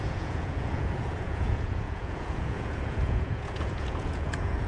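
Wind rumbling across the microphone of a moving eBike, a steady low noise, with a few light clicks from about three and a half to four and a half seconds in.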